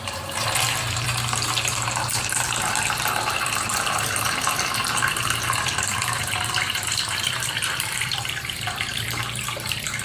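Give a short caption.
Water running steadily from a tap and splashing into a plastic container and basin below.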